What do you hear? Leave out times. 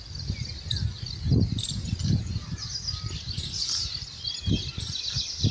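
Birds chirping and insects trilling high and thin.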